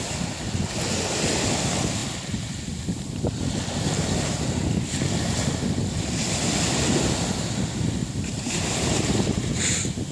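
Small sea waves washing up a shingle beach, the hiss of the wash swelling and fading every few seconds. Wind buffets the microphone throughout.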